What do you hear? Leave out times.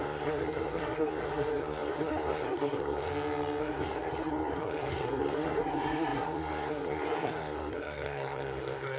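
Heavy-lift multirotor drone hovering, its propellers giving a steady buzz whose pitch wavers up and down as the motors keep adjusting speed to hold position.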